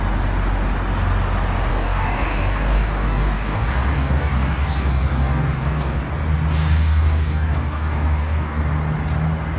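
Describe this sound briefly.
Steady road traffic noise from heavy vehicles, a low engine rumble that swells and eases as they pass.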